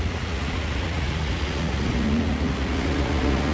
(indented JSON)
{
  "title": "Datong Rd., Chenggong Township - Rain and Traffic Sound",
  "date": "2014-09-08 16:10:00",
  "description": "Traffic Sound, The sound of rain, Thunder, In front of the convenience store\nZoom H2n MS+XY",
  "latitude": "23.10",
  "longitude": "121.38",
  "altitude": "34",
  "timezone": "Asia/Taipei"
}